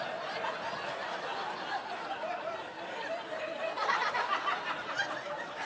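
Audience laughing, faint and continuous, with a louder swell of laughter about four seconds in.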